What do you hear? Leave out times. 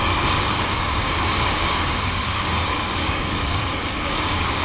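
Wind buffeting a helmet-camera microphone during a fast downhill run, over a steady hiss of sliding on groomed snow.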